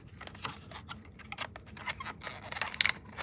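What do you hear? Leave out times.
Clear plastic boxes of Sanrio lip cream being handled and unwrapped: scattered clicks and taps of hard plastic.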